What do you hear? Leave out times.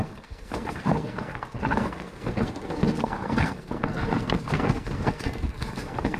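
Specialized Turbo Levo electric mountain bike descending a rough trail: a continuous clatter of tyres over loose stones and dry leaves, with many irregular knocks and rattles as the bike bumps over rocks.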